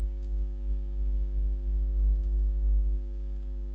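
Steady electrical mains hum, with irregular soft low thuds of computer keyboard typing for the first three seconds or so.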